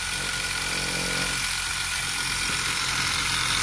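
Pulse motor driven by an iron-core Bedini coil, running steadily at about 4 volts after settling to a constant speed. It gives a quiet, even hum with a few thin high tones.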